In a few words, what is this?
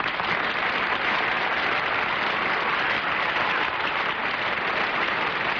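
audience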